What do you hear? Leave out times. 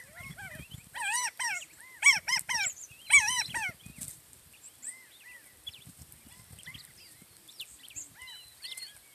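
Quail calling.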